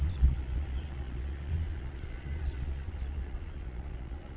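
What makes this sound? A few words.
radio scanner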